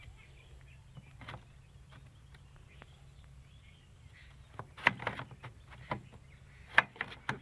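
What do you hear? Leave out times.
Sheet-metal air-cleaner canister on a mini combine harvester being handled and fitted into its seat.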